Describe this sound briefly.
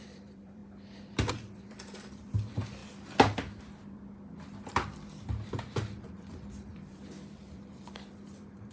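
Plastic clips of an Asus X453M laptop's palm rest snapping loose as a guitar pick is pried along the seam between palm rest and bottom case.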